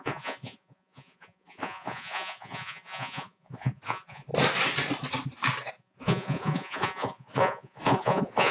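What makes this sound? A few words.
packaging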